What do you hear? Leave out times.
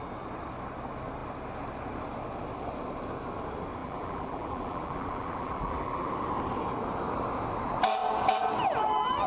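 Fire engine pulling out.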